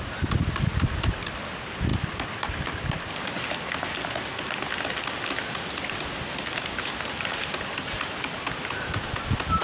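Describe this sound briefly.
A knife blade chopping rapidly into a raw jackfruit held in the hand, mincing the flesh into fine shreds.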